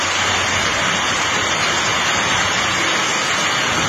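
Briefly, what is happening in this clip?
Steady, even rushing noise with no pitch and no separate events.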